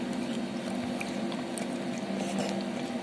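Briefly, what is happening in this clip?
A cat chewing and licking wet watermelon flesh: soft, irregular wet smacks and clicks over a steady low hum.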